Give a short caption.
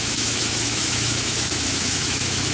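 Marinated lamb pieces sizzling in hot oil in a frying pan on a portable gas stove.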